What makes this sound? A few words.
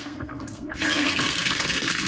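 pouring water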